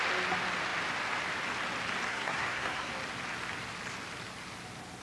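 Congregation applauding, the clapping dying away gradually over several seconds.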